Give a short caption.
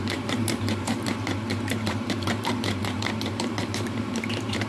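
Raw eggs being beaten by hand in a bowl: rapid, even clicks of the utensil striking the bowl, over a steady low hum.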